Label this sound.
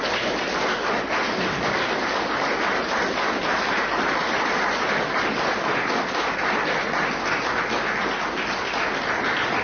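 audience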